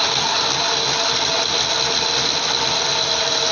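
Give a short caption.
Metal lathe running with a three-groove V-belt pulley spinning in its chuck as it is bored.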